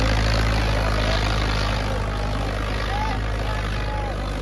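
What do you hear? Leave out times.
New Holland 640 diesel tractor engine running hard as it pulls a disc harrow through soil, its steady low note shifting a couple of times. Many voices of a crowd shout and call over it.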